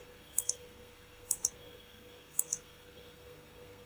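Computer mouse button clicked four times in under three seconds, each a faint double click of press and release.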